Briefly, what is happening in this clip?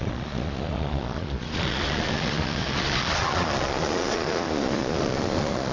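Ocean surf breaking on the beach.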